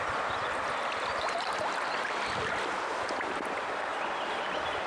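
River water flowing steadily over a shallow stony bed, with a few faint clicks in the middle.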